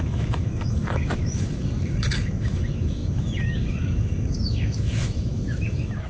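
Songbirds chirping and calling several times over a steady low outdoor rumble, with a few short clicks.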